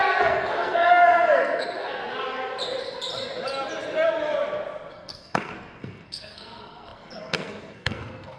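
A basketball bouncing on a hardwood gym floor: single sharp bounces about five and a half seconds in and a few more near the end as a player dribbles. Before that, men's voices shouting loudly in the hall.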